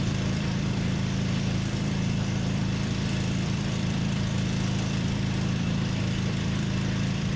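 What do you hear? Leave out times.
Cub Cadet XT1 riding lawn mower engine running steadily at an even speed.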